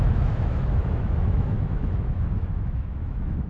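Wind buffeting the microphone of a camera carried on a moving electric scooter: a steady low rumble.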